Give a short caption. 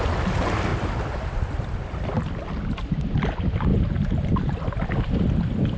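Kayak paddle strokes splashing now and then.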